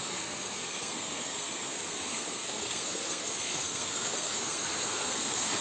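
Steady rush of water from a waterfall and the stream it feeds.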